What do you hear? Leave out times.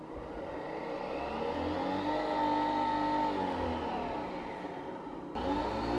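Nespresso Vertuo coffee machine spinning the capsule to brew.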